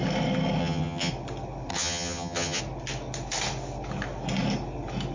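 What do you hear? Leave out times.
A glass of iced drink handled on a table: scattered sharp clicks and taps, with a couple of short hissing rustles.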